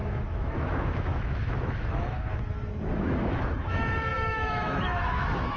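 Helmet-camera audio of a downhill mountain bike at race speed: steady wind rush and the rumble of tyres and bike on the dirt track. A long shout from a spectator stands out about three and a half seconds in.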